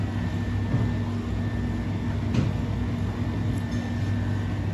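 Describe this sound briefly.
Steady low mechanical hum of commercial kitchen machinery, with a faint steady high whine above it. A few light clicks and clinks are scattered through it.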